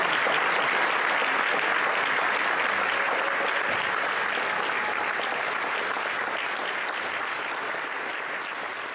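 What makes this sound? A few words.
applause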